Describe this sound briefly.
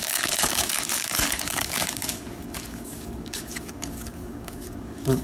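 Foil wrapper of a pack of football trading cards being torn open and crinkled.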